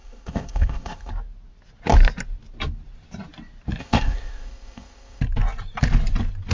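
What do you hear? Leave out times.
Irregular metallic clinks and knocks of hand tools and metal parts being handled.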